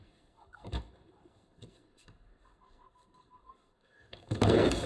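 Skateboard with full-size trucks and wheels on a tiny deck, poised on a mini-ramp's coping: a light knock about a second in, then near the end a loud, short burst of rattling and scraping as the board drops off the coping onto the ramp.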